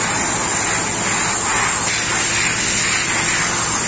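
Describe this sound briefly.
Airbrush spraying paint, a steady high hiss of compressed air through the nozzle.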